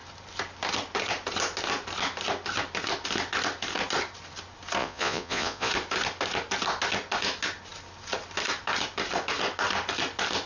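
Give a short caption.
A deck of tarot cards shuffled by hand: a quick, irregular patter of soft card clicks and slaps, in runs broken by a few short pauses.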